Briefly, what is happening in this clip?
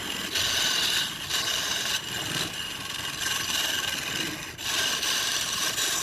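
Lathe gouge cutting a spinning blank of colored pencils set in epoxy: a steady rasping scrape as shavings spray off.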